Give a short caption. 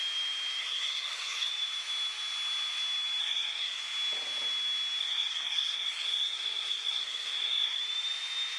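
Cordless drill running steadily with a high motor whine, spinning a mixing paddle through two-part casting epoxy in a plastic mixing cup until the resin turns clear.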